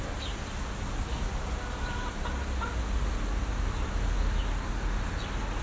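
A distant hen clucking briefly, about one and a half to two and a half seconds in. Short faint bird chirps come about once a second over a steady low rumble.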